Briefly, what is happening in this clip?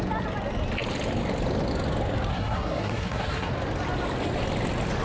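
Steady rumbling noise of wind on the microphone by the sea, with people's voices faint and indistinct beneath it.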